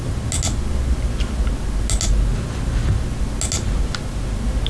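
Computer mouse clicking three times, about a second and a half apart, each click a quick pair of ticks, over a faint steady low hum.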